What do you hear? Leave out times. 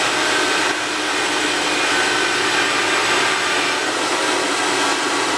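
Vitamix blender running at speed, blending a thick smoothie of greens and frozen fruit.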